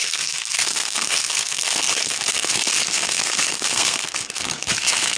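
Plastic packaging bag crinkling and crackling as hands pull it open.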